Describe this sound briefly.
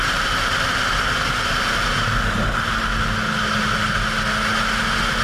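Suzuki GSX-R 750's inline-four engine running at a steady cruise, its note drifting slowly up and down with the throttle, under a heavy steady rush of wind on the microphone.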